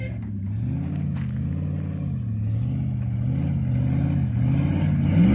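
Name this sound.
truck engine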